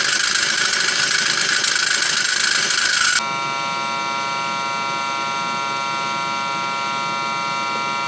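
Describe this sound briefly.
Pillar drill running as its bit cuts holes into a turned mild-steel bearing housing.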